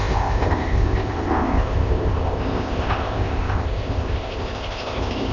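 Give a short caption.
Big Thunder Mountain Railroad mine-train roller coaster running along its track, its wheels clattering on the rails.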